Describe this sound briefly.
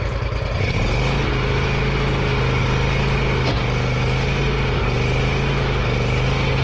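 Exmark Turf Tracer walk-behind mower's Kohler EFI engine running steadily.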